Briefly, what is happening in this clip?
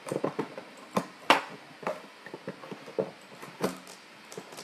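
Toy packaging being handled and worked at: irregular clicks, taps and knocks of plastic and cardboard with soft rustling between them.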